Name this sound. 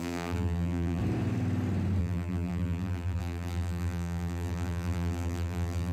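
motorcycle engine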